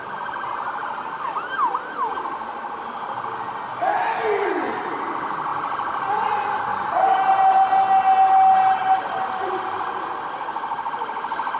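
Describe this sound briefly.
Emergency vehicle siren sounding continuously on a fast rising-and-falling yelp.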